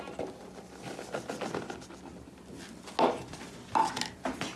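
Flour pouring from a plastic container into a plastic mixing bowl: a soft, faint rustle, then a sharp knock of plastic on plastic about three seconds in and a few lighter knocks after it.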